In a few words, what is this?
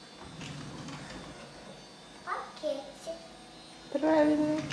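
toddler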